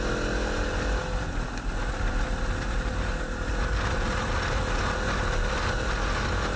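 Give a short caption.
Corven Touring 250 (Zongshen RX3) single-cylinder engine pulling the motorcycle along, its pitch climbing slowly and dropping at several gear changes. Steady wind rumble on the microphone.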